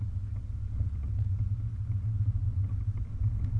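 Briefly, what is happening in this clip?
Open-top BMW 420 convertible driving at low speed.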